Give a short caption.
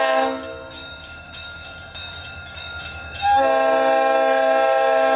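SD40-3 diesel locomotive sounding its air horn for a grade crossing.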